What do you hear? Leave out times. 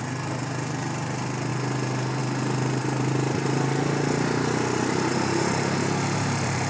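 Engine of the vehicle carrying the camera running steadily while driving, its pitch shifting a few times as it speeds up and slows, with road and wind noise.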